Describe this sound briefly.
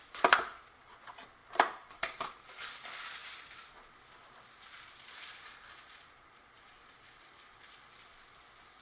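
Plastic card packaging being handled and unwrapped, with crinkling stretches and a few sharp clicks and knocks.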